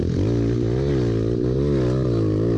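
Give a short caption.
Small pit bike's single-cylinder engine being ridden hard around a tight dirt track, its pitch rising and falling over and over as the throttle is opened and closed through the turns, heard from on the bike itself.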